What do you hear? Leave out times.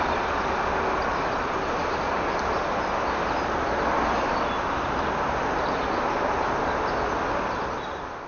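Steady outdoor rushing noise with a low rumble from distant rail and road traffic, with a few birds chirping faintly now and then.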